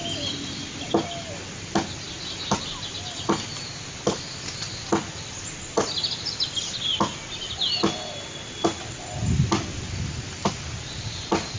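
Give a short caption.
Steady chopping.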